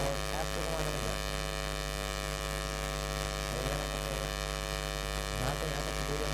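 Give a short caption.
Steady electrical hum and buzz with many overtones, interference noise from an inverter-powered light getting into the recording.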